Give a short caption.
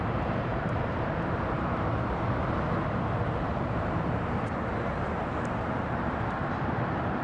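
Steady roar of jet airliner engines across an airfield, with a KLM Boeing 747-400 on its landing roll on the runway.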